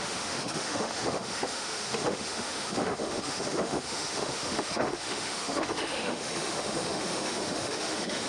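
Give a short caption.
Narrow-gauge steam train running, heard from the train: a loud, steady rush of running noise and wind on the microphone, mixed with the rushing river beside the line, with uneven knocks throughout.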